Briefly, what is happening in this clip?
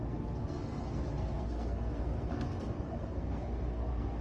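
JR E233-1000 series electric train running between stations.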